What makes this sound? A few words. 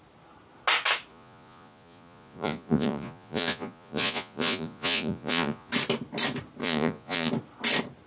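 ratchet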